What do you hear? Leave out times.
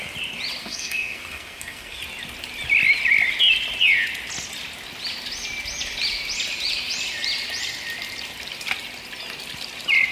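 Birds chirping in repeated bursts of short, high notes over the steady trickle of a small garden water fountain.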